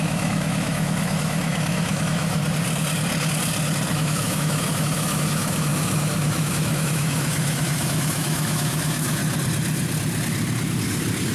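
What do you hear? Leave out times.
Diesel locomotive engine running with a steady low drone while hauling a freight train.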